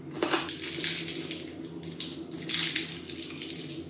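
Shiny plastic twist wrapper of a hard candy crinkling as it is untwisted by hand, in irregular crackles that start about a second in.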